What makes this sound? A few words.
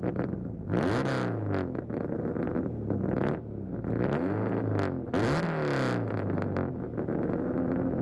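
car exhaust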